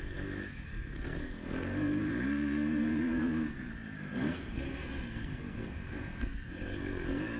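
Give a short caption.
KTM motocross bike's engine revving hard and easing off again and again, the pitch climbing in surges through the gears and dropping away between them, heard close up from the rider's helmet.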